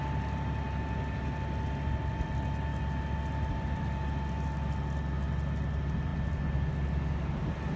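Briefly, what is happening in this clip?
Tractor engine running steadily, heard from inside the cab, with a constant low drone and a thin steady whine above it.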